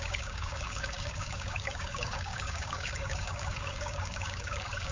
The Ry de Beaurieux is a small stream flowing behind the houses. Access to this river is difficult.